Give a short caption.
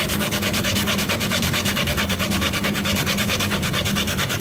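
A cloth is rubbed briskly back and forth over a bicycle saddle, scrubbing off a screen-printed logo with repellent lotion.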